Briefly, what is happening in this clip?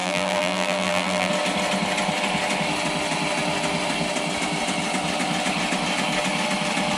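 SailRite sewing machine running steadily, stitching fabric channel strips onto the edge of a flexible solar panel with a rapid, even run of needle strokes.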